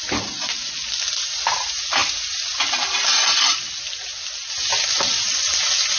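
Chopped onion sizzling in hot oil in a frying pan, stirred with a wooden spatula that scrapes and taps against the pan. The sizzle grows louder about four and a half seconds in.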